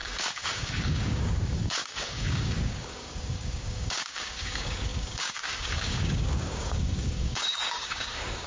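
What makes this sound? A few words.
rifle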